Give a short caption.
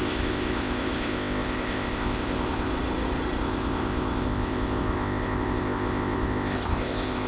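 A steady mechanical drone of running machinery.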